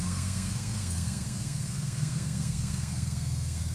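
Steady low hum of an idling engine, dropping in level near the end.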